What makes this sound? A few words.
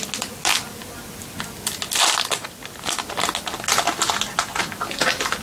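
card pack wrapper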